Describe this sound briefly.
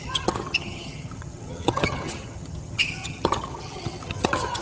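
A tennis rally on a hard court.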